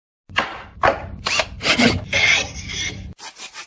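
A series of rasping strokes of a hand tool across wood, like sawing or filing. The strokes start about half a second in and are louder for the first few seconds. After that they turn fainter and come closer together.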